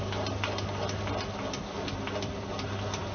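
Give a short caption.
Milling machine with an end mill cutting a gib strip.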